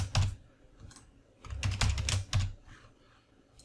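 Typing on a computer keyboard: a quick run of keystrokes, then a second short run about one and a half seconds in.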